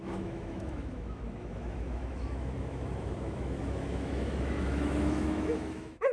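A loud steady rushing noise that swells and then drops away about six seconds in. Over it, Alaskan malamutes give short high yips and whines, once at the very start and a few times near the end.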